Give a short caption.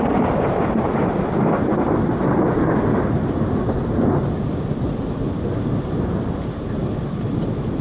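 Thunder over steady rain.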